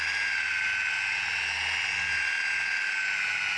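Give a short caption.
Electric rotary car polisher running steadily while buffing car paint with a round pad, its motor whine wavering slightly in pitch.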